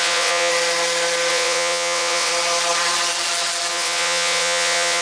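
DeWalt random orbital sander running steadily while sanding the side of a wooden drawer box: a steady motor hum over the hiss of the sanding pad on the wood.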